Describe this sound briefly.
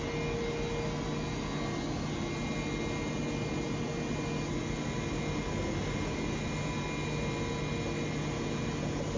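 OPS-Ingersoll 650 five-axis high-speed milling machine running, a steady mechanical whir with several steady whining tones and no change in level.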